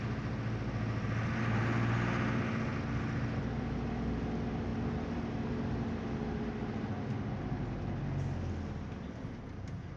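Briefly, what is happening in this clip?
Otokar M-2000 minibus's air-cooled Deutz F4L912 four-cylinder diesel running as the bus drives, heard from inside the cabin.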